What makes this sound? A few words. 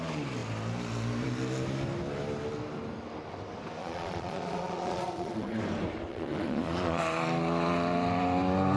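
race car engine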